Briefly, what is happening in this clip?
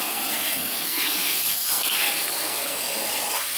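Carpet-cleaning extraction wand drawing over wet carpet: a steady hiss of spray and suction, water being pulled up through the wand.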